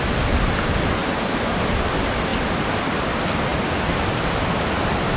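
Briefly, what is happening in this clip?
Steady outdoor rushing noise with no distinct events standing out.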